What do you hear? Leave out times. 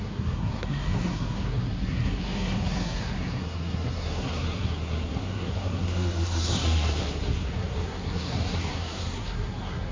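Car engine and road noise from inside a moving car, a steady low rumble with a few short rising swells.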